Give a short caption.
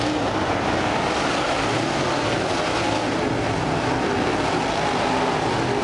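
Dirt late model race cars' V8 engines racing around the track, a loud, steady mix of several engines.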